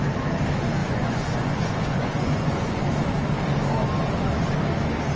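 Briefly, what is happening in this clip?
Bus engine running and tyres on the road, heard from inside the bus cabin as a steady low drone.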